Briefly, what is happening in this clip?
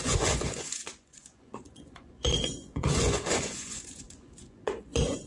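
Metal teaspoon scooping dried minced onion flakes from a plastic container and tipping them into a glass mason jar. The spoon clinks with a short ring on the jar several times, between stretches of dry rustling and scraping of the flakes.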